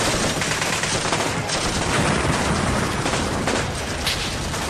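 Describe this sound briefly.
Dense battle gunfire: rapid machine-gun bursts and rifle shots overlapping with no break, starting abruptly.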